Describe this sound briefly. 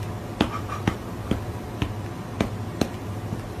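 A cat's paw slapping another cat.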